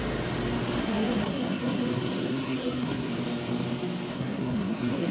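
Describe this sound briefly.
John Deere X380 riding lawn mower's engine running steadily while mowing tall, thick grass.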